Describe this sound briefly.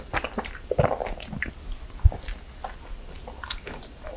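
A person biting into and chewing cinnamon rolls: wet mouth clicks and smacks coming irregularly throughout.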